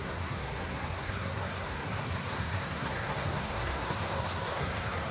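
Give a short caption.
Several thin waterfalls pouring into a shallow rocky pool, a steady, even rush of falling water.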